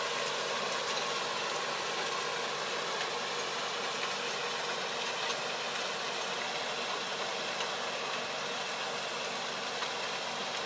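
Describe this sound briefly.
Tractor diesel engine running steadily under load as it pulls a power harrow through a flooded rice paddy, growing slowly fainter as the tractor moves away.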